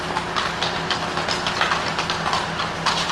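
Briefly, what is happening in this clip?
Horses' hooves clip-clopping on cobblestones, as of a horse-drawn carriage, irregular sharp knocks over a steady low hum.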